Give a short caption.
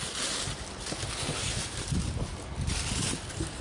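Thin tissue paper in a cardboard shoebox rustling and crinkling as hands fold it back around the shoes, coming and going with short pauses.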